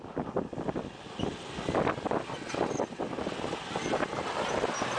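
Toyota Hilux diesel pickup climbing a loose gravel slope: the engine runs under load while the tyres crunch and crackle over stones, with wind buffeting the microphone. A steady low engine note comes up near the end as the truck draws close.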